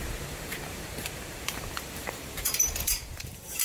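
Light steps on a concrete path, then sharp metal clinks about two and a half seconds in and a louder rattle near the end as the latch of a galvanized chain-link fence gate is handled.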